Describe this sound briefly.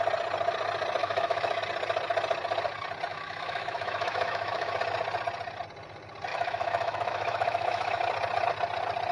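Sealey SM1302 scroll saw running, its blade cutting through plywood: a steady motor hum under a louder cutting noise.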